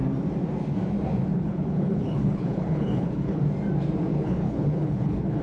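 Steady rumble of a passenger train running along the track, heard from inside the carriage.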